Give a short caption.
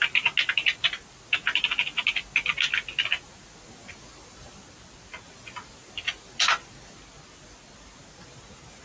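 Typing on a computer keyboard.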